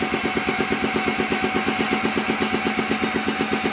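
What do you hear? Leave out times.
Hydraulic press pump running steadily with a rapid, even pulse as the ram presses a new pinion head bearing race into a split-nose differential casing.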